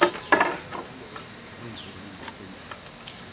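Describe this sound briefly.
Steady high-pitched insect drone, with three sharp knocks of bamboo poles being handled.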